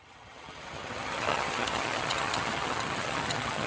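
A steady rushing noise with no pitch, fading in over the first second and then holding level, with a few faint high ticks.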